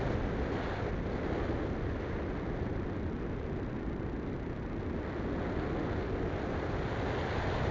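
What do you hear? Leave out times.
Airflow rushing over the onboard camera's microphone on an RC glider in flight: a steady, loud noisy rush that swells and eases a little, with no clear motor whine.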